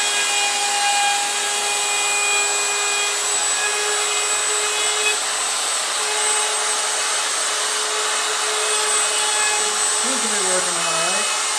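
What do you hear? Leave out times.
DeWalt compact router running at a steady high speed with a 1/8-inch roundover bit cutting along the edge of a knotty pine cabinet door: a constant whine over the noise of the bit in the wood.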